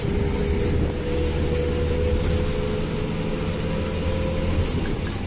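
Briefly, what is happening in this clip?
Inside a moving bus: a steady engine hum with road noise.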